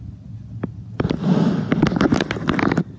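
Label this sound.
plastic handling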